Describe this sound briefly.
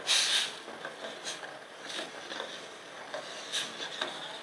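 Steel spoon stirring and scraping undissolved sugar against the bottom of a stainless steel bowl of water, the first stage of making sugar syrup.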